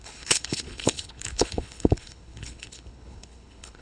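Plastic wrapping of a trading-card value pack crinkling and crackling as it is cut open with scissors and handled. A rapid run of sharp crackles fills the first two seconds, then thins out to scattered softer ones.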